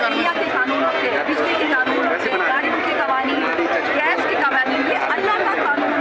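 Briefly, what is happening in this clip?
A woman talking amid the chatter of a tightly packed crowd, with several voices overlapping throughout.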